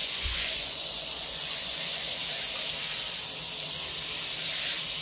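Glacier Bay modern square 8-inch showerhead running, its single spray hissing steadily as it falls on the tiled shower wall, with a soft low bump about half a second in.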